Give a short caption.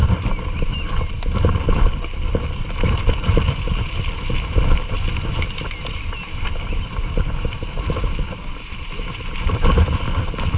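Mountain bike ridden over a wet, bumpy dirt road: a constant low rumble from the tyres and frame, with many small irregular knocks and rattles as it jolts over the ruts.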